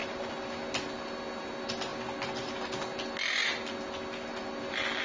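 Pet parakeet giving one short, harsh squawk about three and a half seconds in, then a fainter raspy call near the end, over a faint steady background hum.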